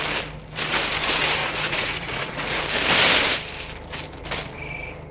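Wrapping crinkling and rustling in someone's hands as a gift is unwrapped, loudest about two and a half seconds in. A short bird call sounds about four and a half seconds in.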